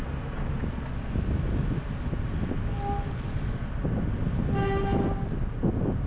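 Wind buffeting the microphone over a steady low rumble, with two short horn toots about two and a half and four and a half seconds in, the second longer and fuller.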